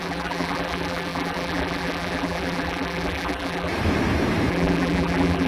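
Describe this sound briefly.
Floodwater pouring in sheets over a stepped concrete dam spillway and splashing onto broken slabs and rocks below: a steady rushing of water.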